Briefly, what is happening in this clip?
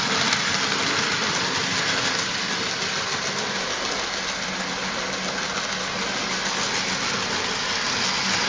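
N gauge model locomotive running unseen on the layout.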